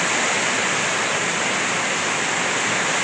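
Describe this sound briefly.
Heavy typhoon rain pouring steadily on a road and roofs, a dense even hiss.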